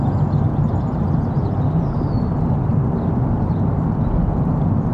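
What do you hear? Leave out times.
Muffled underwater rumble and water noise picked up by a camera submerged in a swimming pool.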